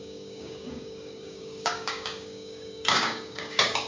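A few short, soft knocks and scrapes from a plastic bowl and a steel plate being handled, about two seconds in and again around three and four seconds in, over a steady faint hum.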